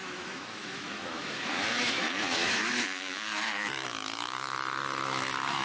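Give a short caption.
Motocross dirt bikes running on a track, engines revving up and down as the riders accelerate, shift and jump, with the pitch rising and falling again and again. The sound changes abruptly a few times.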